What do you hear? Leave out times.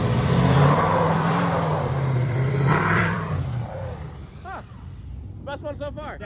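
Lifted pickup truck engines running with a deep, steady note.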